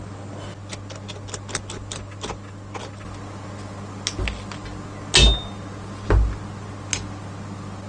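Small metal parts and a hand tool being handled during assembly of a model V8 engine. First comes a quick run of light ticks, then a sharp metallic clack with a brief ring, a duller thump a second later and one last click.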